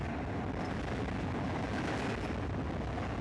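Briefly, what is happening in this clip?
Double-stack container train cars passing close by at speed: a loud, steady rumble of wheels on rail and rattling cars.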